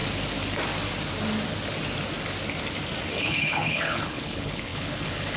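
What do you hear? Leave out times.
Fish pieces deep-frying in hot oil in a wok: a steady sizzle with small crackles, while a slotted spoon turns the fish.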